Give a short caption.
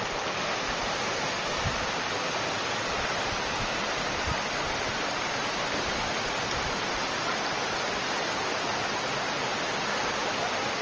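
Small waterfall pouring over boulders into a pool, a steady, even rush of water.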